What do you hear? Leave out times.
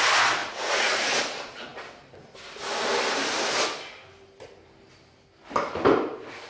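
Steel notched trowel scraping tile adhesive across a concrete floor in several long strokes, combing it into ridges.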